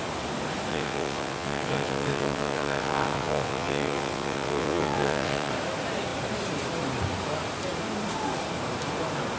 EuroAirport Basel-Mulhouse-Freiburg - observation deck
(binaural) ambience on the observation deck at the airport.